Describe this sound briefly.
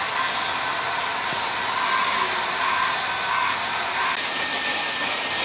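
Pet grooming dryer blowing a steady stream of air over a wet Lhasa Apso's coat, a hissing rush with a faint steady whine.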